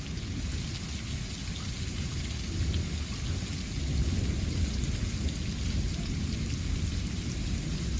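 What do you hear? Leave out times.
Steady rain falling during a thunderstorm.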